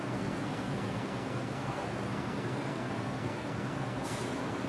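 Subway train standing at the station platform with its doors open: a loud, steady hum from the train's equipment over the noise of the station. A short hiss about four seconds in.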